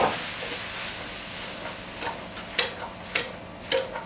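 Vegetables and tender wheat sizzling in a frying pan of olive oil just deglazed with white wine, the hiss strong at first and fading over the first second. In the second half the pan is tossed, with about four sharp knocks roughly half a second apart.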